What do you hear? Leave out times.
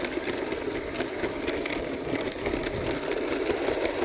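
Lego train's small electric motor and plastic gearing whirring steadily, with a fast, dense clicking and rattling of the wheels on the plastic track.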